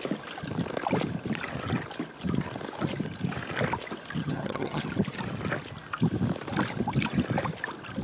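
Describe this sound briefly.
Wooden paddle strokes in calm lake water from a skin-on-frame kayak: the blades dip and pull on alternate sides with small splashes and drips, over a steady wash of water along the hull.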